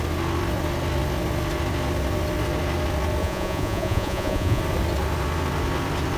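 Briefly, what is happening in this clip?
Heavy engine idling steadily, an even low drone with no change in speed.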